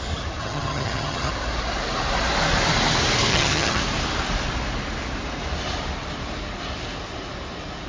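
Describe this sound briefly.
City street noise: a steady rumble of traffic and activity.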